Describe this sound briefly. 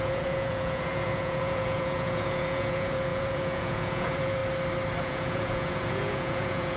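Crane truck's engine running steadily with a constant hydraulic whine.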